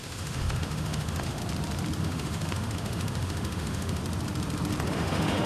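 A low, steady rumble that fades in at the start and holds, with a few faint scattered clicks, growing a little louder near the end.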